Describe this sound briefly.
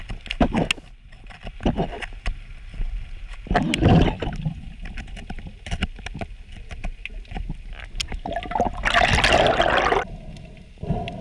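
Underwater sound picked up by a freediver's camera in shallow water: irregular knocks and clicks from the diver's movement and gear against the rocks, over a low rumble.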